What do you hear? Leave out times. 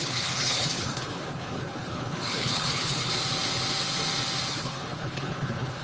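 Cordless electric screwdriver backing out the screws of a laptop's bottom cover.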